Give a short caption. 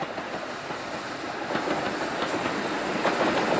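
LBSCR Terrier 0-6-0 tank engine and a single carriage running past. The sound grows louder as they approach.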